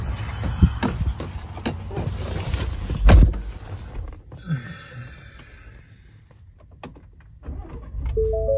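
Ford F-150 pickup door unlatched and opened, a few clicks and rustles of someone climbing into the cab, then the door shut with a heavy thump just under three and a half seconds in. Near the end a low rumble sets in and a three-note chime sounds.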